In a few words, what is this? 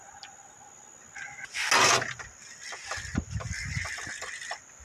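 fishing reel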